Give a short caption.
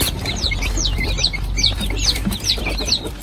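Backyard poultry calling: a constant stream of short, high, falling peeps.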